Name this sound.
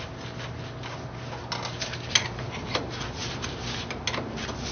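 socket wrench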